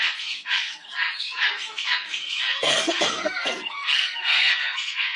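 Macaw squawking loudly: harsh screeches repeated several times, with a cluster of lower, gliding calls about two and a half seconds in.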